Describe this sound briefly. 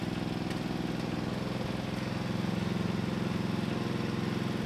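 Riding lawn mower engine running steadily.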